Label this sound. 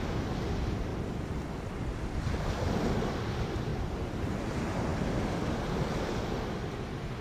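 sea waves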